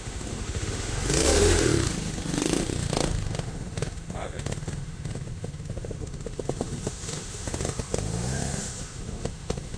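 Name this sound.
motorcycle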